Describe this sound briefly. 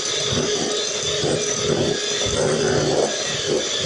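Electric hand mixer running steadily, its beaters rattling and knocking against the sides of a glass mixing bowl as they whip a frothy mixture.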